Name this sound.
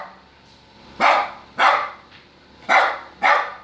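dog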